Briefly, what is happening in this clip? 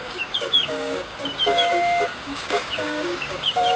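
Domestic hens clucking and calling. Long drawn-out calls alternate with short lower clucks, with repeated pairs of brief high chirps throughout.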